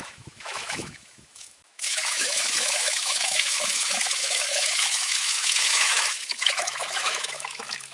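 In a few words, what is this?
water pump engine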